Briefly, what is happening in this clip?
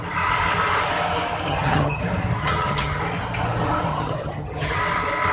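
Steady din of a garment-factory sewing floor: many industrial sewing machines running together, with workers' voices faintly mixed in.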